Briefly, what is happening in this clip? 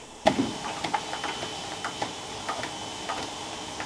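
A few sharp knocks and clunks as a large off-road tyre and wheel is handled on a concrete floor.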